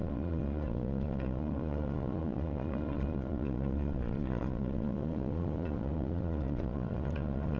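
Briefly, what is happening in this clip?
Skid steer engine running steadily with a constant low rumble, with scattered knocks and clatter through it.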